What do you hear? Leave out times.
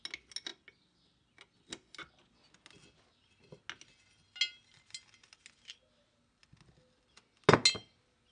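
Metal clinks and knocks as parts of an old bench grinder are handled and set down on a workbench during disassembly: irregular sharp taps.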